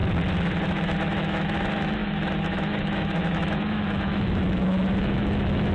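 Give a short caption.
Gaui 330XS quadcopter's electric motors and propellers buzzing in flight, heard close up through the onboard camera.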